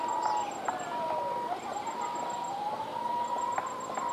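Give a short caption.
A siren wailing slowly.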